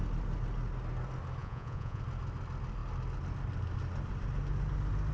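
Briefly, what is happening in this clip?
Truck's diesel engine heard from inside the cab, running steadily at low speed.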